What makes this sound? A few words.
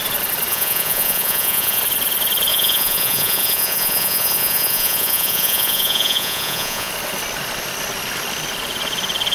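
insects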